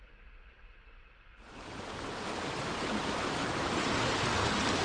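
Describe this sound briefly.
Rushing whitewater and splashing around a kayak as it is paddled through a river rapid.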